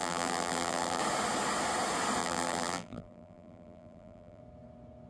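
Handheld gas torch burning with a steady hiss while heating a copper pipe joint for soldering. It stops suddenly about two and a half seconds in, leaving only a faint steady hum.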